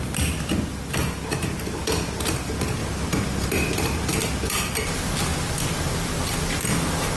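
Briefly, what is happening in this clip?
Small metal pick scratching and picking through bonsai soil and roots.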